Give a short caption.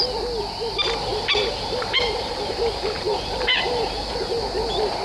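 Wild birds calling.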